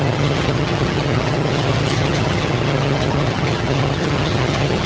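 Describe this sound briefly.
New Idea Uni harvester with its six-row corn picker head, running steadily under load while picking ear corn. It makes a constant low engine drone with machinery noise over it.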